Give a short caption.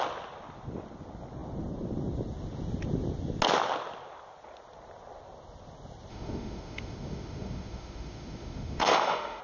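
Ruger LCP II .380 pocket pistol fired in slow, aimed single shots.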